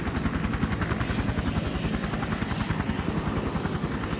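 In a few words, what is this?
helicopter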